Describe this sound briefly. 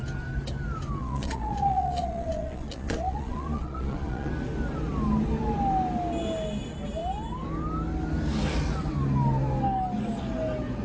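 Ambulance siren wailing, heard from inside the cab over engine and road noise.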